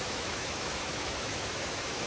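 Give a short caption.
Steady rush of a small tiered waterfall, water cascading down stepped rock ledges into pools.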